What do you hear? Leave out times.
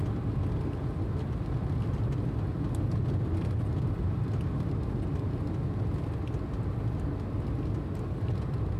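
Steady low road and engine rumble heard from inside a car's cabin, cruising at about highway speed.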